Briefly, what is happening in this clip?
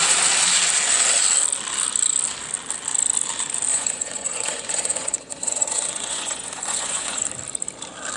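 Model steam locomotive running on the track, its motor and gearing whirring with a ratchety mechanical clatter from the wheels and running gear.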